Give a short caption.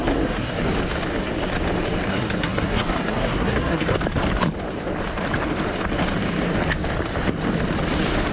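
Steady wind rushing over the action camera's microphone, mixed with the rolling rumble of an electric mountain bike's tyres on a dirt and stone trail.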